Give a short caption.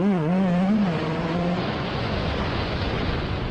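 Two-stroke engine of a Yamaha YZ 144, a YZ125 with a big-bore kit, heard from on the bike while riding a motocross track. The revs rise and fall over and over as the rider works the throttle through the turns, with the throttle briefly shut a couple of times.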